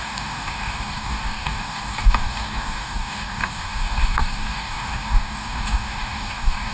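A few scattered knocks and clicks over a low background hiss, with one sharp click about halfway through the loudest.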